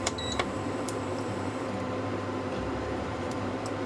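Induction cooktop humming steadily, its cooling fan and coil whine making a constant drone with a few fixed tones. There are two short high beeps right at the start.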